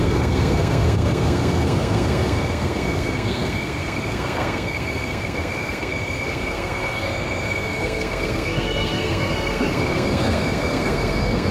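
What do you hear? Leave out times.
Ambient sea soundscape.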